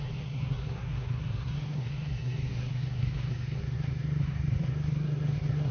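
Pickup truck engine idling: a steady low hum that grows slightly louder near the end.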